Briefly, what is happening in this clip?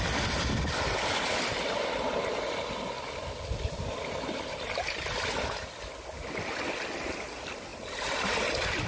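Small ocean waves lapping onto a sandy shore.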